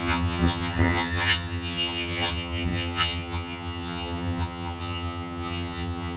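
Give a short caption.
Metal chain hanging from a walking elephant's neck, clinking and jangling irregularly with each step, with a couple of sharper clinks.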